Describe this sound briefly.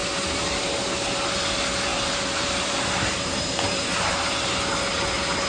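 Vacuum cleaner switched on.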